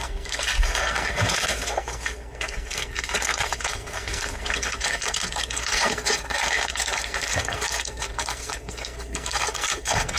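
Aluminum foil crinkling as it is folded and pressed by hand into a wrap: a dense run of small crackles with a few louder crunches.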